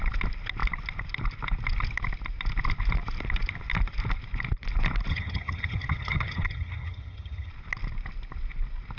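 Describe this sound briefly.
Mountain bike descending a rocky dirt trail, heard from a camera mounted on the rider: a steady rattle and clatter of the bike and tyres over stones and roots.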